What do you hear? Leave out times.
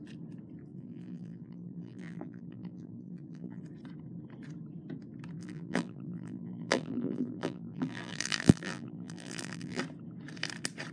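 Bead-filled crackle slime being pressed and kneaded by hand, giving sharp crunching crackles and pops.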